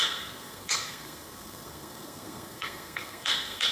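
Small hammer tapping a wooden hand plane to set its blade. Six sharp taps: two in the first second, then four in quicker succession near the end.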